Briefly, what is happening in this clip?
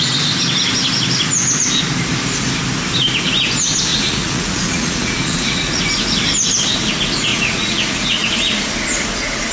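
Birds singing.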